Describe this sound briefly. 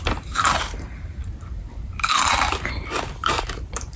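Crisp okoge (scorched-rice) rice cracker being bitten and chewed close to the microphone.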